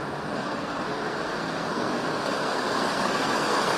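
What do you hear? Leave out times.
Heavy rain falling on a city street and pavement, mixed with cars passing on the wet road, the ambience changing abruptly several times.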